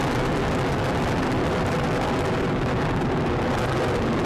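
Falcon 9 first stage's nine Merlin engines firing as the rocket climbs away, a steady dense roar with no breaks. The high hiss thins out from about halfway through as the rocket gains distance.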